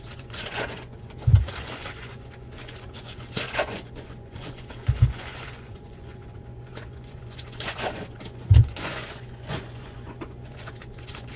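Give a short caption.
2016 Panini Optic football card packs being torn open and the cards handled: repeated crinkling and tearing of the foil wrappers.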